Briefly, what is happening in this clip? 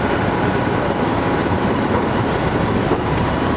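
Steady, loud street noise with no break.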